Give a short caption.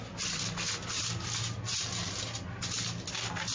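Aluminium foil crinkling and crackling in quick irregular bursts as it is pressed and folded down around the rim of a clay bowl, over a steady low hum.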